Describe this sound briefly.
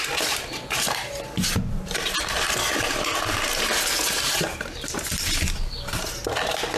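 Cardboard packaging of a Lorcana starter deck being handled and opened by hand: continuous rustling and crinkling with scattered light clicks and knocks.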